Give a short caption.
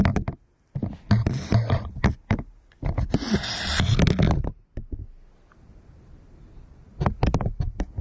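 Close, irregular knocks, scrapes and rubbing as a small white dog mouths and pushes a rubber ball, in loud bursts with quieter gaps between.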